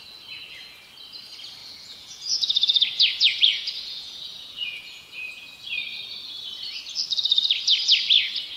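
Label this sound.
bird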